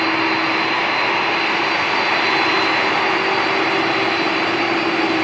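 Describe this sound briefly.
Jet airliner engines running loud and steady.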